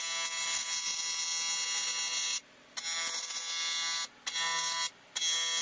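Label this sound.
TIG welder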